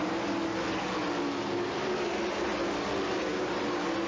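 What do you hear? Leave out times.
A field of 410 sprint cars racing, their 410-cubic-inch methanol-fuelled V8s running loud and without a break. The engine notes rise and fall as the cars pass and work through the turns.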